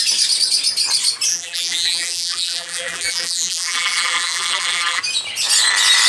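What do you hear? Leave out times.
African grey parrot squawking over and over.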